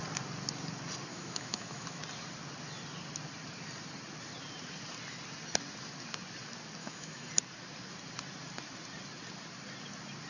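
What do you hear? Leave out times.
Steady low outdoor rumble, like distant traffic, with scattered sharp clicks and crackles of dry leaf litter as the macaques shift and the infant walks across the leaves.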